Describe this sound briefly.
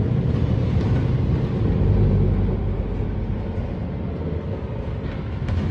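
Engine and road rumble heard from inside a moving bus's cabin, swelling and easing as it drives, with a steady hum and a few light rattles and clicks.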